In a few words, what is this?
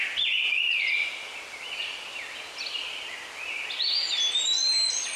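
bird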